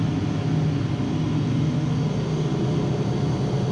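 Steady machinery drone with a low hum and a few faint steady tones above it, the kind of background made by equipment running in a chilled-water plant room.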